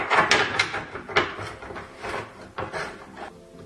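Plastic featherboard and its fittings handled on a wooden bench top: clattering knocks and scrapes, busiest in the first second and a half, then a few single knocks.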